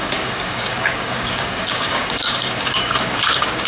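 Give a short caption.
Wet eating sounds of a person biting and chewing octopus tentacles: many short smacking clicks, with a few longer slurps through the stretch.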